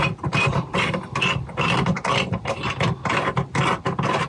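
Screwdriver tightening the CPU heatsink screws, a steady run of sharp clicks about three to four a second.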